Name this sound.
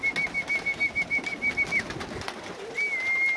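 whistle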